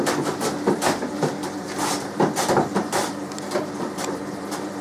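Salad onion sliced on a plastic handheld vegetable slicer: the onion pushed back and forth across the blade in quick repeated strokes, about two or three a second, each a crisp scraping cut, fewer toward the end.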